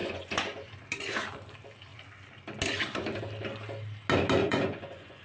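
Metal spatula scraping and knocking against a kadai while fried potato chunks are stirred into a thick spice paste: a handful of scrapes and clanks with short pauses between.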